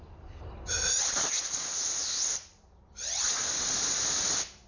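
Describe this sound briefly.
Compressed-air blow gun blowing across the top of a glass straw standing in a glass of liquid.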